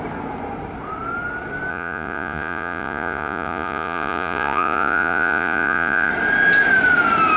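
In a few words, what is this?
siren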